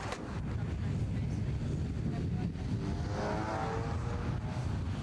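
Steady low rumble of wind buffeting a camcorder microphone, with a voice heard briefly about three seconds in.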